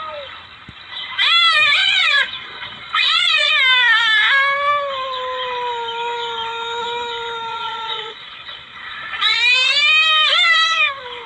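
Civet calls of the kind played as a lure: three loud, wavering, cat-like yowls, about one and a half seconds in, about three seconds in, and near the end. The second and third each trail off into a long, steady, lower wail.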